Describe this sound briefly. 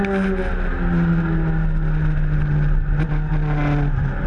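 Suzuki GSX-R1000's inline-four engine heard from the rider's seat at track pace.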